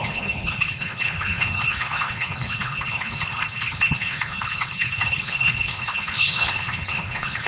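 Steady high-pitched insect chorus ringing on several even pitches, over a low steady rumble, with a few faint clicks late on.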